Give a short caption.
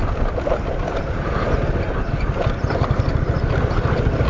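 Scooter ride heard from the rider: steady wind rush over the microphone with the scooter's engine and road noise underneath.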